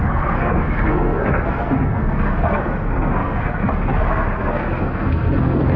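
Kayak paddling through choppy water, with a steady wash of water sloshing and lapping around the hull.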